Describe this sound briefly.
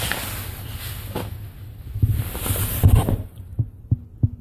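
Rustling and handling noise as the camera is moved about, in two stretches.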